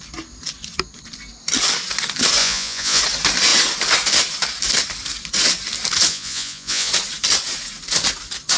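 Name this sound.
dry leaves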